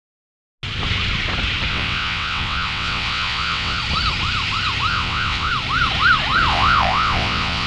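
Emergency vehicle siren on a fast yelp, sweeping up and down about three times a second. It grows louder, then fades near the end, over steady traffic and road noise. The sound cuts in abruptly just under a second in.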